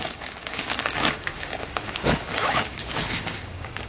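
The zipper of a fabric bag running, with the crinkling of plastic-wrapped suit packets as they are handled and lifted out.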